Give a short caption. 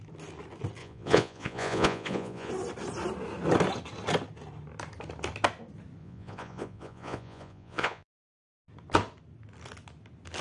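A clear plastic bag around a toy belt crinkling and rustling as it is handled, with irregular clicks and knocks of hard plastic packaging.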